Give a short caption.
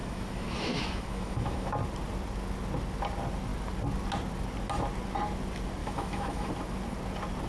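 Scattered light clicks and taps of hands working small 3D printer kit parts and cabling.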